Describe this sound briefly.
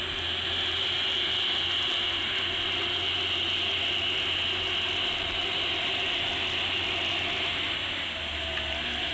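Caterpillar 777F haul truck's V12 diesel engine running steadily and loud as the truck drives past.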